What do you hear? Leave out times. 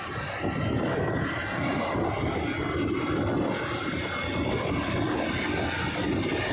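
Steady road noise from moving vehicles, with engine and tyre rumble and wind buffeting a microphone that is travelling along with the traffic.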